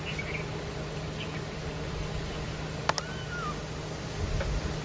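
Steady low hum and hiss with a few short high chirps near the start. A single sharp click comes a little past halfway, followed at once by a short gliding chirp.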